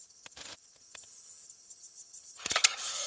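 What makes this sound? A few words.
cordless drill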